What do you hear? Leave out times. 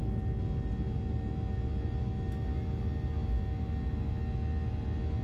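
Boeing 737-800's CFM56-7B turbofan engines at takeoff thrust, heard from the cabin over the wing, with a steady whine over a deep rumble.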